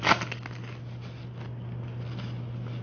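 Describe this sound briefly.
Foil wrappers of trading card packs crinkling and tearing as they are opened by hand, in irregular clusters of sharp crackles, over a steady low hum.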